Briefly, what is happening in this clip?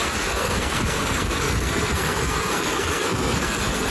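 Shallow creek running over rocks in small riffles: a steady rushing, splashing noise of water.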